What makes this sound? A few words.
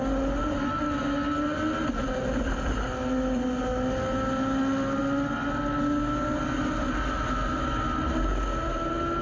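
race car engine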